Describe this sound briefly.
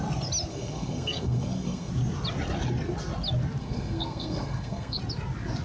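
White Leghorn chicks peeping: short, high-pitched peeps scattered throughout, over a low background rumble.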